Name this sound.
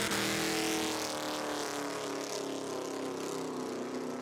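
truck engine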